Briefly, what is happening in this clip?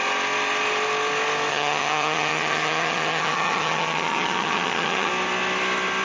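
1992 Johnson 60 hp two-stroke outboard running under throttle as the boat picks up speed.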